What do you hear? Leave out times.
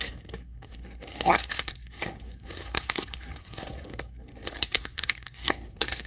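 Hardened plaster shell on a foam squishy ball cracking and crunching under squeezing fingers: many sharp, irregular crackles and snaps as the shell splits and its pieces are peeled off.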